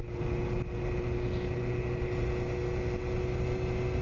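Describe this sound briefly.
Suzuki GSX-R sportbike's inline-four engine running at steady cruising revs, heard with the rush of riding at road speed.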